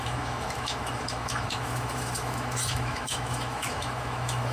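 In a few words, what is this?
chewing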